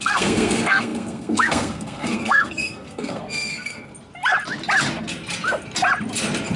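Young Australian Shepherd barking repeatedly in quick, sharp barks while working cattle, with a short pause about halfway.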